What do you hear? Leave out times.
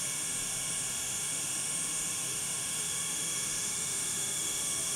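Small electric gear pump running, circulating water: a steady hum with several high whining tones.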